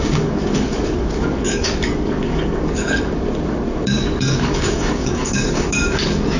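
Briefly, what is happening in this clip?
A metal fork clinking and scraping on a plate in short, irregular clicks, with close-up chewing and mouth sounds of eating scrambled eggs and bread.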